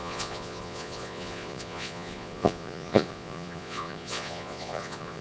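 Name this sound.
boiling water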